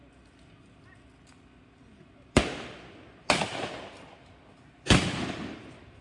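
Three gunshots from blank-firing weapons in a mock battle. The first comes under two and a half seconds in, the second about a second later and the third about a second and a half after that, each trailing off in an echo.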